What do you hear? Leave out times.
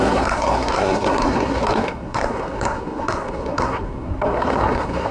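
Skateboard wheels rolling fast on a concrete path.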